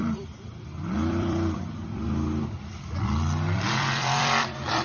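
Monster truck engine revving hard again and again, each rev rising and falling in pitch. About four seconds in, a loud burst of rushing noise joins it as the truck drives up onto the crushed cars.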